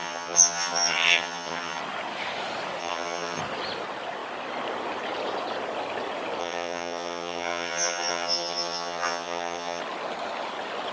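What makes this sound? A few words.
kingfisher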